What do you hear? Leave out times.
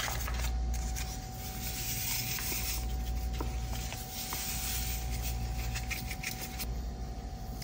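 Kitchen handling sounds: scrapes and rubs with a few sharp clicks as cream cheese is scooped from its plastic tub into a ceramic bowl, over a steady low hum.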